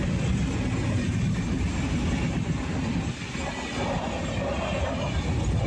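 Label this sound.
train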